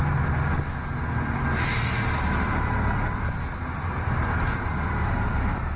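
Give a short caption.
Cabin of an Orion VII CNG city bus under way: the engine and drivetrain run steadily under road noise and interior rattles.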